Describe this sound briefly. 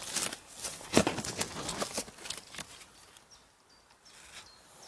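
Rustling of dry leaves, pine needles and grass as a hand pushes into the forest floor and picks a chanterelle mushroom.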